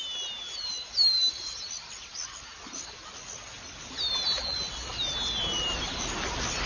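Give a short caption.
Outdoor nature ambience: insects trill steadily in a high pulsing buzz while birds give many short downward chirps.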